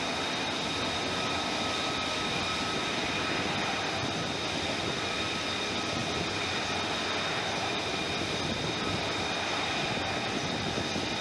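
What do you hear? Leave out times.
F-35B Lightning II's Pratt & Whitney F135 jet engine running steadily at a constant power setting, loud, with a steady high whine over the rush of the exhaust.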